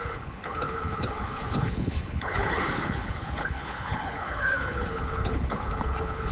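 Electric recovery winch on a Ford Transit camper's front bumper whining steadily as it reels in its line to pull a stuck Sprinter van out of snow, over a low engine rumble; about four and a half seconds in, the whine slides down in pitch as the load comes on.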